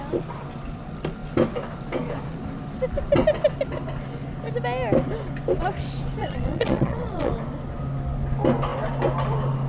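Mountain coaster cart running on its rail track: a steady low hum that grows louder from about seven and a half seconds in, with scattered clicks, under the riders' laughter and murmured voices.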